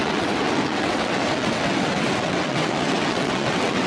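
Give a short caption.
Fast, turbid mountain river rushing over rocks directly below, a loud, steady whitewater rush that does not change.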